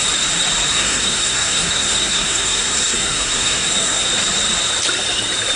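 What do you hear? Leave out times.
Steady rainforest ambience: an even hiss with a high, steady tone above it, broken by a few faint clicks.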